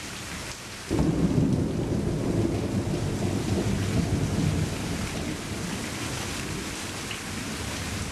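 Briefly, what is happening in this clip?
Steady rain with thunder.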